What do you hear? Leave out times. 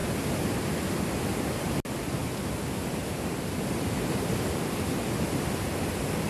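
Mountain stream rushing over boulders in small cascades: a steady, dense white-water rush with no letup.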